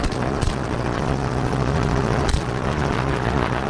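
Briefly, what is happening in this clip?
Helicopter in flight, heard through an open door: a steady low, multi-toned rotor and engine drone under rushing wind on the microphone. Scattered sharp cracks come through over the drone.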